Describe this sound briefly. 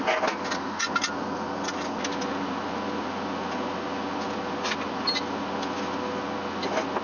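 Steady mechanical hum with light metallic clinks and clicks as steel parts and clamps are handled during fabrication.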